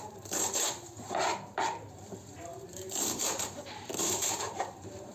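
Kitchen knife chopping fresh greens on a cutting board, in irregular clusters of quick cuts with short pauses between them.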